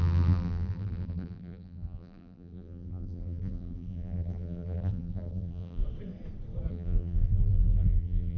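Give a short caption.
Light aerobatic aircraft's piston engine idling on the ground with a steady low drone.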